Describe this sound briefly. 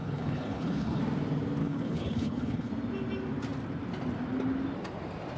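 Busy road traffic running steadily, with vehicle horns tooting a few times.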